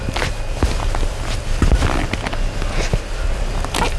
Sound effects > Human sounds and actions
Rubbery shoes MKE600
Subject : Walking indoors with my shoes on some tiles. Date YMD : 2025 June 29 Sunday Morning (07h30-08h30) Location : Albi 81000 Tarn Occitanie France. Sennheiser MKE600 with stock windcover P48, no filter. Weather : Sunny no wind/cloud. Processing : Trimmed in Audacity. Notes : Cheap walking shoes from decathlon, probably 3-4 year old by now... Tips : With the handheld nature of it all. You may want to add a HPF even if only 30-40hz.
floor, rubber, footsteps, indoor, MKE-600, light